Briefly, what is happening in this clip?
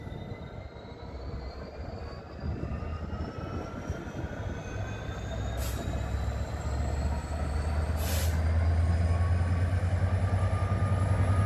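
Class 66 diesel locomotive's two-stroke V12 engine pulling a long freight train away and past under power. Its deep drone builds to a peak as the loco goes by and eases as the wagons roll past, over a whine that rises steadily in pitch as the train gathers speed.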